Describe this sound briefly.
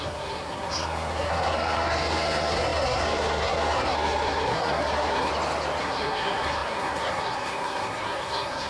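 Two vehicles passing on a road, each swelling and fading.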